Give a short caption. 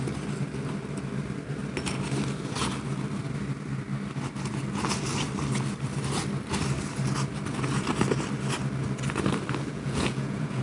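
Thin nylon backpack fabric rustling and crinkling in irregular bursts as the bag is handled and turned over, with its metal zippers and pulls being worked. A steady low hum runs underneath.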